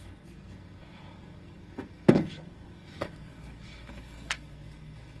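A few sharp knocks and clicks over a faint low hum, the loudest a single heavy knock about two seconds in that rings on briefly.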